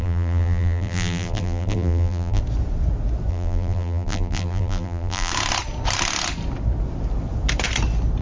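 A gear puller being worked against a rusted motor pulley, giving scattered metal clicks, with two short, loud hissing bursts about five and a half seconds in, over a steady low rumble.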